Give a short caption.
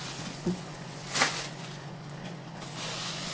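Rustling and handling of paper wrapping and a handmade fabric wall hanging.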